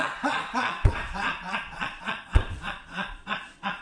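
A person laughing in a rapid string of short pulses, about four or five a second, with two low thumps about a second in and again about two and a half seconds in.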